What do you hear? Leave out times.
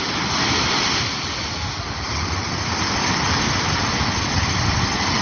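Ocean surf washing steadily onto the rocks and sand.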